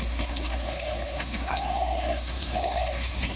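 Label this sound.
animal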